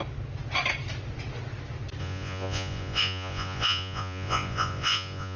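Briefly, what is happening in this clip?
A utensil clinking and scraping against a dish while coleslaw is spooned onto a plate.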